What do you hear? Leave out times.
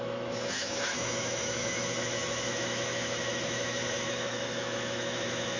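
Bridgeport milling machine running steadily with a steady hum as a dovetail cutter cuts the rear sight dovetail in a 1911 pistol slide. About six loud hissing blasts of compressed air from a blow gun clear the chips.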